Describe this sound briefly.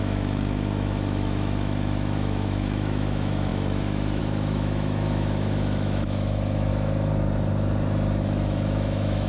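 Garden tractor engine running loudly and steadily at a constant speed, its pitch holding level throughout.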